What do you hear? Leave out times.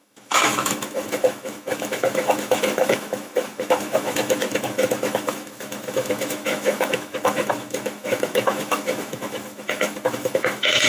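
Metal spoon stirring and scraping a wet chili sauce in a wooden mortar: a busy run of light clicks and scrapes.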